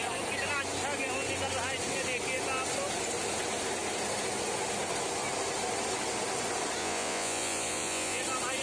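Tractor-driven wheat thresher running at working speed: a loud, steady mechanical din of the threshing drum, sieves and tractor engine, while threshed grain pours out of the chute.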